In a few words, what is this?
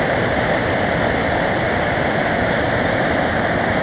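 stream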